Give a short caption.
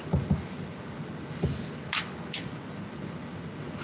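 Computer mouse clicks and a few light knocks over faint background hiss.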